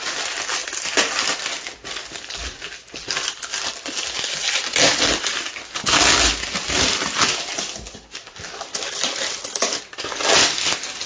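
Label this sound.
plastic wrap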